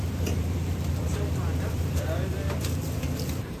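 Steady low machine hum from shawarma-kitchen equipment, with faint voices in the background and a few light utensil clicks.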